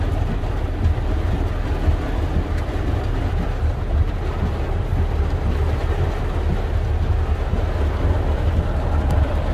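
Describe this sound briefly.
Steady low rumble of a car driving, heard from inside the cabin.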